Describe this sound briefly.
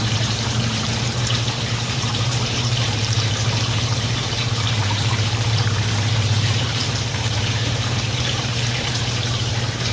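Water trickling and splashing steadily into a koi pond, over a steady low hum.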